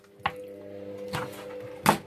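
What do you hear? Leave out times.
Scattered sharp knocks of a cleaver and pieces of rabbit meat hitting a plastic chopping board while a rabbit carcass is jointed.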